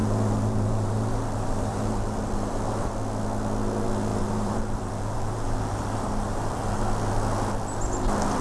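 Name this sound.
engine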